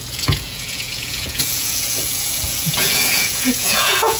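Kitchen faucet running into a steel sink while someone drinks and gulps water straight from the stream. There is a sharp knock about half a second in, and a few short voice sounds near the end.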